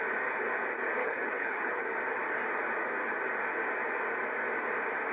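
Steady rushing of river rapids, muffled and even throughout, with no distinct splashes or other events.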